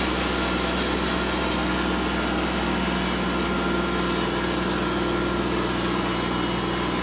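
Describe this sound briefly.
Small tractor's engine running steadily at a constant speed while driving, carrying a load in a crate on the back.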